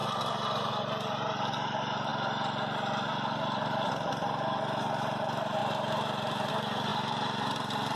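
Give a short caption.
Power weeder's small engine running steadily under load as its rotary tines churn the soil.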